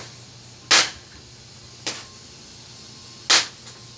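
Two loud, sharp cracks about two and a half seconds apart, each preceded by a fainter click, over a low steady background hum.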